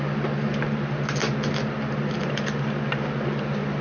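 Light clicks and taps of hard plastic parts of a toy doll vanity and its mirror being handled, strongest about one and a half seconds in, over a steady low hum.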